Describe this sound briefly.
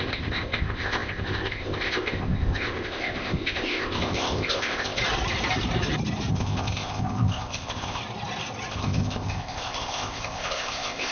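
Tractor engine running steadily under load while pulling a cultivator through the soil.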